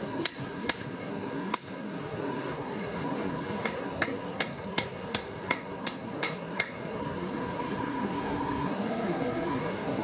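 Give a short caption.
Hammer blows forging a steel sword blade on an anvil.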